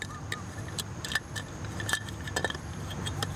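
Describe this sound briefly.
Camping gear handled on a metal mesh camp table: scattered clicks, clinks and rattles as a hard stove case, a gas canister and stove parts are picked up and set down.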